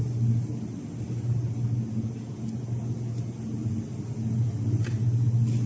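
Steady low machine hum at a fixed pitch, swelling and dipping slightly, with two faint light clicks about five seconds in.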